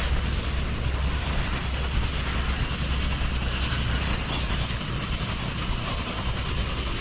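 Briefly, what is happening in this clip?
Insects trilling steadily at a high pitch over a low rumble of wind on the microphone.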